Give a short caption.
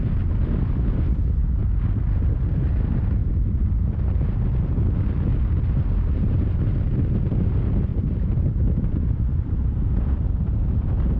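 Loud, steady wind buffeting on the microphone, a dense low rumble without pause.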